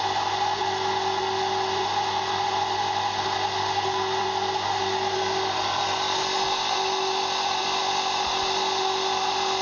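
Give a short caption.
High-speed engraving spindle cutting lettering into a small metal plate, a steady high whine with a rough cutting hiss.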